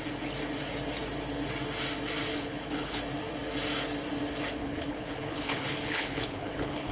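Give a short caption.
Intermittent rustling and light handling knocks as paper veneer and a speaker cabinet are handled on a workbench, over a steady low electrical hum.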